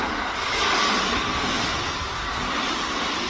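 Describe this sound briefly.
Kintetsu electric train running past and drawing away.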